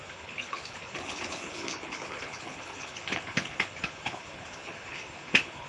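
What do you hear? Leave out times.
Rice being rinsed by hand in plastic basins: water drips and trickles from a bowl of wet rice, with scattered splashes and a few sharp knocks of the basins.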